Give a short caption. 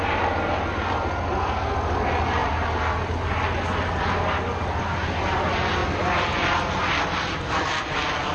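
Aerobatic propeller plane's piston engine running hard in a low pass, a steady buzzing drone whose pitch bends up and down as it manoeuvres.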